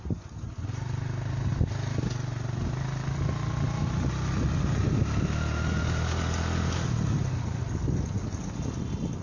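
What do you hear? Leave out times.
A small motor vehicle engine running close by, with two horn blasts.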